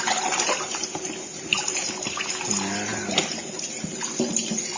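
Tap water running steadily into a sink as a whole tilapia is rinsed under it, with a few small knocks of handling.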